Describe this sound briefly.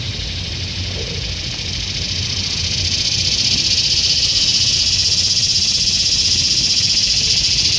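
Insect chorus in the swamp.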